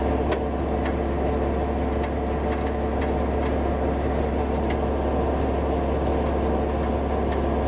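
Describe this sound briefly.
Tow truck engine running steadily at a constant speed, powering the winch as it pulls a rolled pickup up an embankment.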